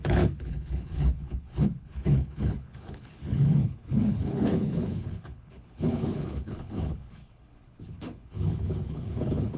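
A knife cutting through dry fiberglass cloth laid on a wooden kayak deck, in a run of short irregular strokes, with the cloth rubbing on the wood as it is lifted and pulled. The strokes pause briefly near the end, then carry on.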